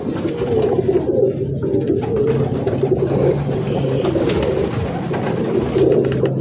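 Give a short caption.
Domestic pigeons cooing: a steady, low, overlapping murmur from several birds.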